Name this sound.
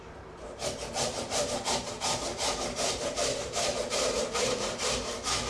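grater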